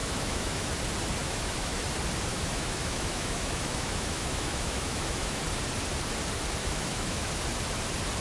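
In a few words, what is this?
recorder hiss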